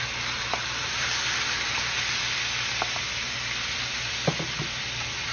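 Cubes of raw pork belly hitting a hot stainless-steel wok of sautéed onion and garlic, setting off a steady frying sizzle that starts the moment the meat lands. A few light knocks come about two thirds through as the pieces are stirred with a wooden spoon.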